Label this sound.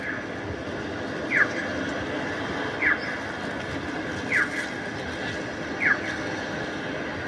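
chirp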